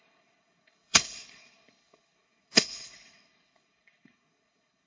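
Two suppressed 9mm pistol shots through a Microtech Defense Industries R2K9 suppressor, about a second and a half apart, firing 147-grain Speer Lawman rounds. Each is a sharp crack with a short fading tail.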